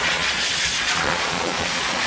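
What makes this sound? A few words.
blow dryer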